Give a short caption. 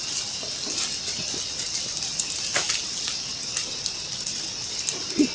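Forest background of insects, a steady high-pitched hum with faint scattered ticks.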